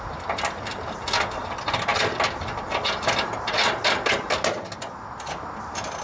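An irregular run of sharp metallic clicks and clanks for about five seconds, then they die away: work on the mounting hardware of a steel wheel chock being bolted down to an aluminum trailer floor.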